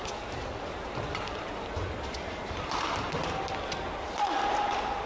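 Badminton rally: a string of sharp racket strikes on the shuttlecock, about one a second, with a short shoe squeal on the court mat at the loudest strike near the end, over steady arena background noise.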